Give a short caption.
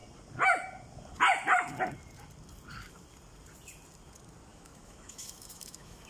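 Dogs barking in short bursts of one to a few barks.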